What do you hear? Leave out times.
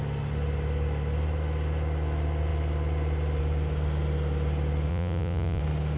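Caterpillar 216 skid steer's diesel engine running steadily close by.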